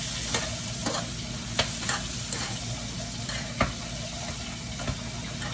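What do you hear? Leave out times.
Green beans searing in a frying pan with bacon, onions and butter: a steady sizzle.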